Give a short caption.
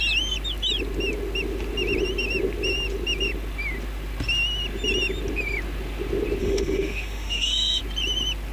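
Kestrels calling inside a nest box: short, high, wavering notes come again and again.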